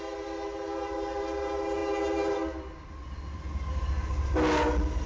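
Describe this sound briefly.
Diesel freight locomotives passing close, led by a Union Pacific unit.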